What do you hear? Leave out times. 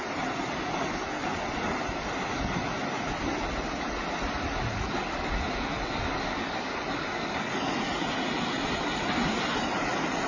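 Small creek cascading down a rocky waterfall: a steady rush of water.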